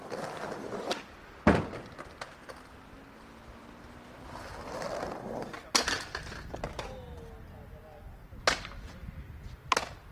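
Skateboard wheels rolling on paving, broken by sharp clacks of the board's tail and deck hitting the ground as tricks are popped and boards come down. The loudest clack is about one and a half seconds in, with others about five and a half, eight and a half and nine and a half seconds in.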